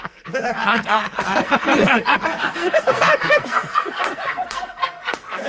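Several men laughing together, with bursts of laughter overlapping one another.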